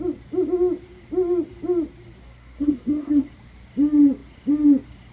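Owls hooting: a series of four hoots, then after a short pause a series of five slightly lower hoots.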